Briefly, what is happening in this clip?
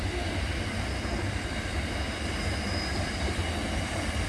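Double-stacked container freight train rolling past, a steady rumble of wagons and wheels on the rails.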